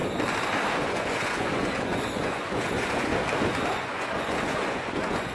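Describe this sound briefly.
New Year's firecrackers and fireworks going off in a loud, dense barrage of overlapping pops and crackles.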